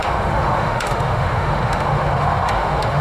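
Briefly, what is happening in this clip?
Hand screwdriver driving a wood screw into a wooden cage frame, giving a few sharp, irregularly spaced clicks over a steady background hiss.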